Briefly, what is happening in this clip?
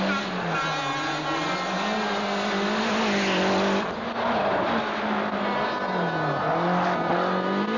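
Group A Lancia Delta rally car's turbocharged four-cylinder engine run hard, its pitch climbing and dropping back again and again through gear changes and lifts.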